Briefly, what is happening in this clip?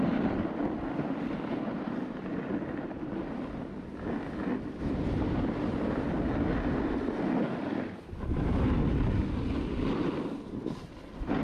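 Wind rushing over a snowboarder's action-camera microphone, mixed with the board hissing over packed snow.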